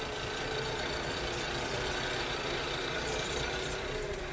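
Kioti RX7320 tractor's diesel engine running steadily, heard from the seat inside the cab.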